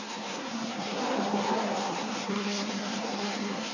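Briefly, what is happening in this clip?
Steady rubbing and scraping as the headliner fabric and trim above the windshield of a 1984 Toyota Corolla GL are pulled and worked loose by hand, over a steady low hum.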